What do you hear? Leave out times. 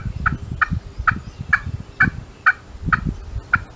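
Wild turkey calls.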